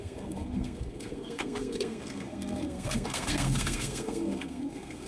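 Several domestic pigeons cooing, with a few sharp clicks around the middle.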